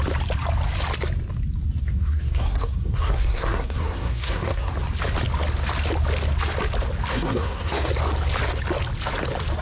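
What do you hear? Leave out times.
Small boat under way on the water: continuous sloshing and splashing of water against the hull over a steady low hum.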